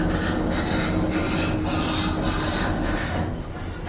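Thyssen elevator's stainless-steel sliding doors closing, with a scraping rub over a steady hum. The sound stops a little before the end as the doors come shut.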